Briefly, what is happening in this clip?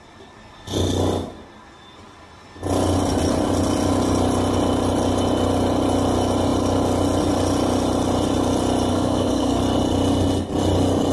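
Handheld jackhammer running steadily, breaking up concrete.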